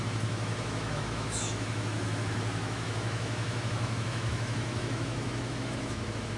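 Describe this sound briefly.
Pool pump equipment running with a steady low hum.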